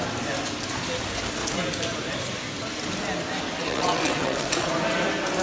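Indistinct voices of people talking, with a few light scattered clicks.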